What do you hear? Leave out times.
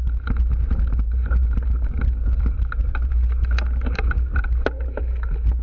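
Mountain bike riding over dirt and rocky singletrack, heard through a GoPro's microphone: a heavy steady rumble of wind on the microphone, with frequent clicks and clatter as the bike rattles over stones and bumps.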